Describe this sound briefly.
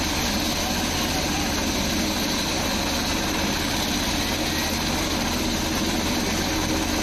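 Black Hawk helicopter idling on the ground, its turbine engines and rotor making a steady, unchanging drone.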